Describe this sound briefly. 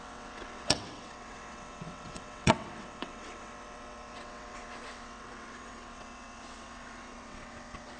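Steady electrical hum, with scattered sharp clicks and knocks.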